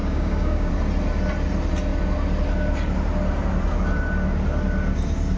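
Sany concrete pump truck's diesel engine running at a steady idle, with a deep, even hum. A few light metallic clicks come in near the end.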